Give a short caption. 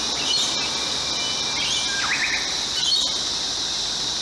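Garden birdsong: many short, scattered chirps and calls over a steady high insect drone.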